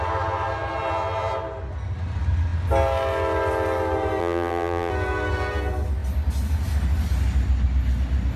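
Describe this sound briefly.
Approaching freight train's locomotive horn sounding two long blasts.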